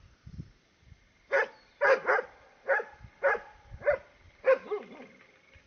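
A dog barking about seven times in quick succession, roughly twice a second, starting about one and a half seconds in.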